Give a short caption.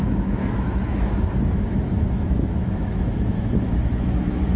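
A small van's engine and road noise heard from inside the cab while driving.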